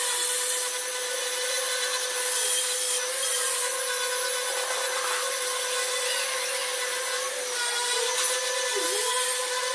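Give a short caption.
Electric random orbital sander with dust extraction sanding body filler on a car bumper: a steady motor whine over the hiss of abrasive rubbing the surface.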